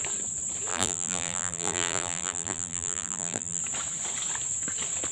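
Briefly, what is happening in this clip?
Insects drone steadily at one high pitch throughout.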